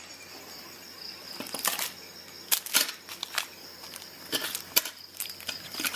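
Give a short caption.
A nylon MOLLE first-aid pouch and its Velcro and snap fasteners being handled: rustling and scattered clicks.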